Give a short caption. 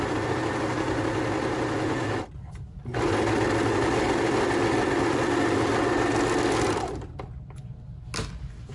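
Overlock serger running at speed, stitching and trimming the edge of the fabric with its cutter.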